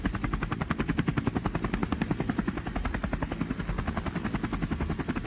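Helicopter rotor chopping in a rapid, even beat, about seven or eight blades a second, over a steady low engine rumble.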